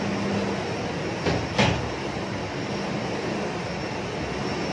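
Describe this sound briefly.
Steady rumbling noise throughout, with two sharp knocks from the wooden folding ladder chair.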